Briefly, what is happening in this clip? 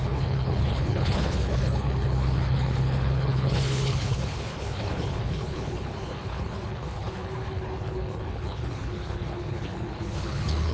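Renault PR100.3 city bus under way, heard from inside: its 9.8-litre six-cylinder turbodiesel and ZF five-speed automatic running, with faint rising whines as it pulls.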